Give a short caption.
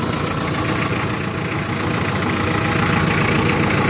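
Hanomag four-cylinder diesel engine of a 1965 Steinbock forklift running steadily as the forklift drives.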